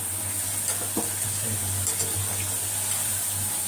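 Potato-and-onion pakoras in gram-flour batter deep-frying in oil in a steel pan: a steady sizzle. A few light clicks in the first half come from a wire skimmer touching the pan.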